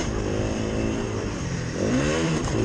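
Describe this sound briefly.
KTM 350 EXC-F's single-cylinder four-stroke engine revving up and falling back again and again as the rider works the throttle and gears around a motocross track, heard from a helmet-mounted camera.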